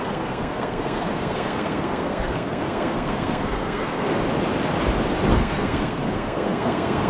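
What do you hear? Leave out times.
Rushing whitewater of a steep mountain creek rapid, a steady roar of churning water around a kayak.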